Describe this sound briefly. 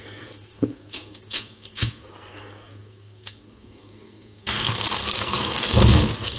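A lighter clicks a few times while being held to dry leaves and herbs in a steel frying pan.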